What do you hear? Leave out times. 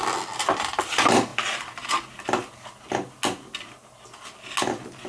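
Scissors snipping through cardboard packaging, with the box being handled: a string of irregular sharp snips and crackles.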